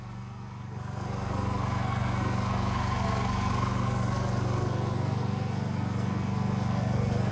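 Honda portable inverter generator running steadily under the load of the van's air conditioner, a constant engine hum that grows louder about half a second in.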